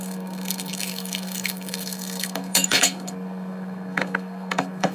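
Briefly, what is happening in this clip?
Dishes and glassware being handled in a kitchen: scattered clinks and knocks.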